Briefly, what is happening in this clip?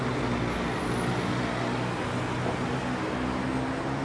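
Steady road-traffic noise with a motor vehicle's engine running, a low hum whose pitch drifts slowly.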